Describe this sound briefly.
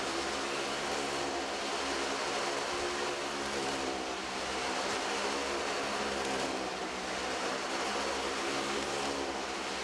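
Harley-Davidson motorcycle riding round the wooden wall of a Wall of Death drome, its engine revving.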